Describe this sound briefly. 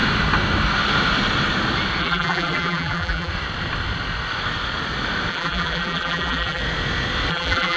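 Kawasaki Ninja 300's parallel-twin engine under way with wind and road noise.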